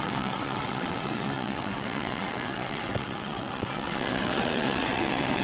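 Mercedes-Benz Sprinter ambulance's engine running as the van pulls away, getting louder as it passes close, with a low engine note rising over the last couple of seconds.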